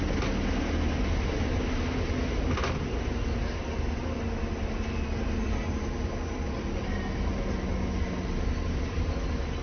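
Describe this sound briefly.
Interior noise on the upper deck of a moving double-decker bus.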